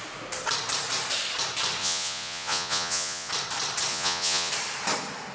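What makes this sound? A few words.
airsoft gun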